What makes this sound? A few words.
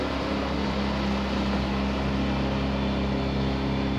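outboard motor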